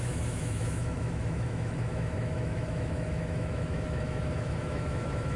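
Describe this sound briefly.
Narrow-gauge ZDM diesel locomotive's engine running steadily during slow shunting up to the coaches for coupling.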